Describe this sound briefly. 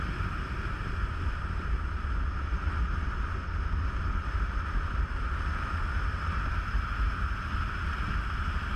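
Motorcycle cruising at a steady road speed: a steady engine drone mixed with loud wind rush on a bike-mounted action camera.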